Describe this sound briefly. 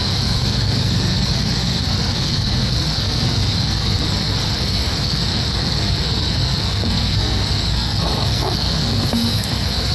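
Steady high chirring of insects in the background over a low outdoor rumble.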